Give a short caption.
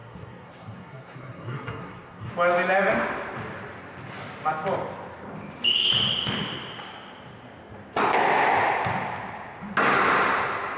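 A squash rally in an echoing court.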